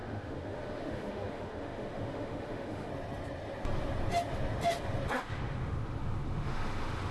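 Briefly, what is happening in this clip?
Running noise of a CityElefant double-deck electric train, heard in the driver's cab.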